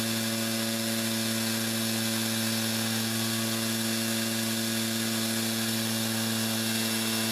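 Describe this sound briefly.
Electric palm sander running as a homemade paint shaker, vibrating two bottles of acrylic paint clamped in holders on top of it, with a steady, even hum.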